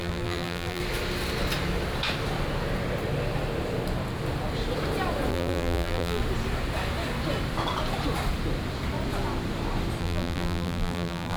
Traffic Sound, A variety of small restaurants, Walking along beside the Traditional Market
Taipei City, Taiwan